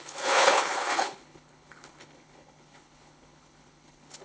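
Rustling handling noise from the power cable and plug for about a second, then quiet with a faint steady hum; the motor is not yet running.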